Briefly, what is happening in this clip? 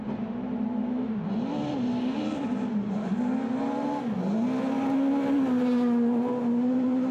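Škoda rally car's engine revving hard at full throttle on a gravel stage, its pitch dropping and climbing again over and over through gear changes and lifts for corners.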